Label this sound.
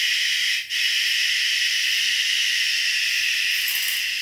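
hiss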